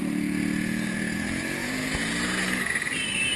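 Small motorcycle engine running, its note wavering a little and fading out about two and a half seconds in.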